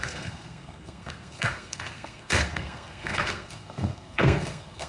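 Thick cream sauce simmering in a wok, with about five short, irregular pops as bubbles burst at the surface.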